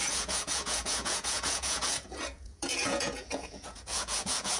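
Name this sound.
file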